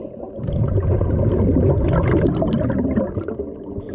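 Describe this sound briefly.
Scuba diver breathing through a regulator underwater.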